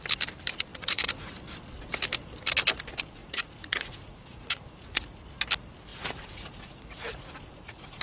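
Socket wrench clicking and clinking on the banjo bolt of a motorcycle clutch slave cylinder as the bolt is tightened: sharp metallic clicks in short, irregular clusters, dying out near the end.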